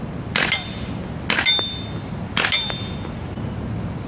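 Three shots, about a second apart, from an AR-15 rifle converted with a UTM bolt carrier group to fire 5.56 mm Man Marker marking rounds. Each shot is followed a split second later by the short metallic ring of the round striking a steel plate target.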